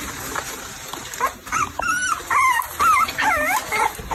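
Young puppies whining: a run of short, high squeaks that rise and fall in pitch, starting about one and a half seconds in.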